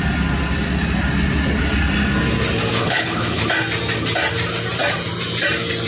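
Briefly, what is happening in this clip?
Flat knife blade scraping across a rubber repair patch on a tractor tire sidewall.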